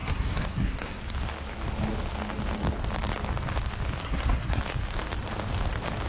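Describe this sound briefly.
Rain falling on an umbrella canopy held overhead, a dense patter of small drop hits, with wind gusts rumbling on the microphone that swell and ease.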